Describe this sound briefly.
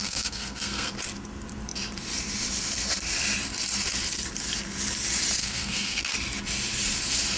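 Fingernails scratching and tracing over the paper wrapping of a gift-wrapped bar of soap: a continuous, crisp scratching made of many short strokes.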